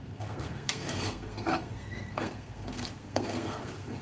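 A metal spoon stirring thick green masala paste in an earthenware pot, scraping against the clay about once a second. The paste is being sautéed in oil until the oil separates.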